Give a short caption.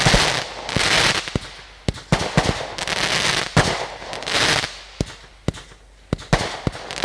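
Lesli Dezemberfest 512-shot compound firework cake firing.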